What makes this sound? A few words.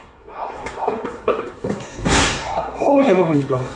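cable coil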